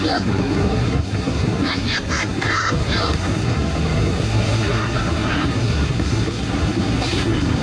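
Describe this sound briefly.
A moving vehicle's engine running under steady road and wind noise.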